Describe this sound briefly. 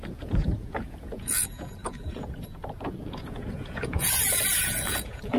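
Water lapping and slapping against a plastic fishing kayak's hull, with irregular knocks and clicks of gear against the hull.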